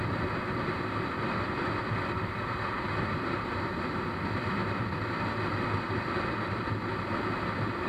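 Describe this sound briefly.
Steady wind noise buffeting the camera's microphone on a moving motorcycle at cruising speed, with the motorcycle's engine running evenly underneath.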